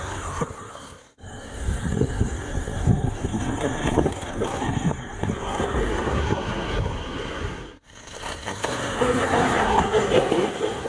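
Electric RC buggy's motor and gear drivetrain whining, the pitch rising and falling with the throttle, over crunching and knocking as its tyres climb through loose dirt. The sound cuts out abruptly twice.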